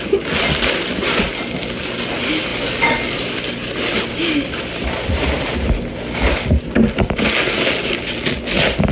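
Plastic bread bag crinkling and rustling as it is handled, with a few sharp knocks near the end.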